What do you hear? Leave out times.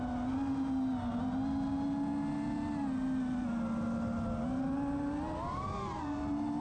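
FPV quadcopter's brushless motors and propellers whining, the pitch rising and falling with the throttle.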